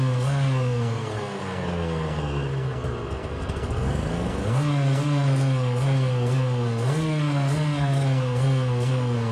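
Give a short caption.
Two-stroke KTM dirt bike engine being revved against the wall.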